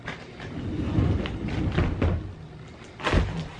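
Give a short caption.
Handling noise as things are moved and set down: a few light clicks, low rubbing and shuffling.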